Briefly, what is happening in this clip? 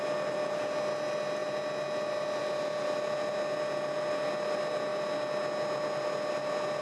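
Helicopter in flight heard from inside the cabin: a steady whine over dense, even engine and rotor noise that holds at one level throughout.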